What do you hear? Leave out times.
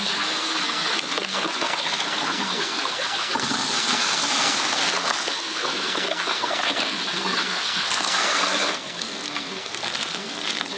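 Hot water scooped with a plastic dipper from a steaming pot and poured out, splashing and trickling without a break.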